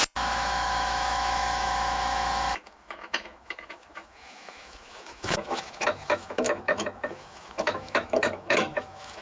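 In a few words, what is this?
wrench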